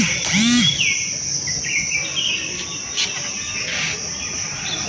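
Steady high-pitched insect drone, cricket-like, with two short pitched calls in the first second and a few faint falling bird chirps soon after.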